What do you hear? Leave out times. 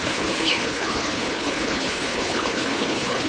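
Steady outdoor background hiss with faint distant voices and a few short high chirps.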